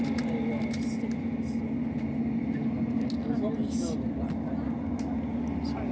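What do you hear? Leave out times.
Cabin sound of a Class 156 Super Sprinter diesel multiple unit under way: a steady drone from the underfloor diesel engine over the continuous rumble of wheels on rail, with scattered clicks and rattles.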